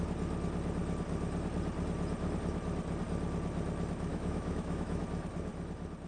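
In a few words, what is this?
car engine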